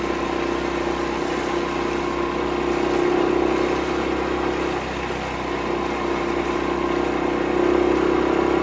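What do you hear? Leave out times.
Honda Super Cub 50 (AA01, carburetted) single-cylinder four-stroke engine and exhaust, going from idle to a steady pull as the bike sets off and rides slowly. The note dips briefly a few times, and a faint rising whine sits above it.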